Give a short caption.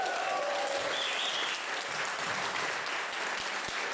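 Audience applauding steadily.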